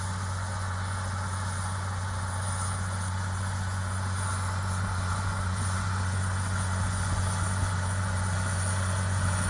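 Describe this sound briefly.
Challenger MT865C tracked tractor's Caterpillar C18 six-cylinder diesel running steadily under load while pulling a land leveller, a steady low engine note that grows louder as the tractor comes closer.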